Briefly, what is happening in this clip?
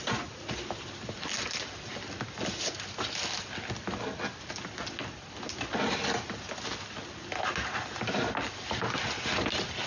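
Plastic project bags and fabric crinkling and rustling as they are handled and sorted, with scattered light clicks and knocks.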